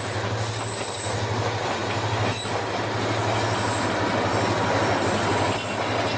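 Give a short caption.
A diesel locomotive hauling an express passenger train approaches.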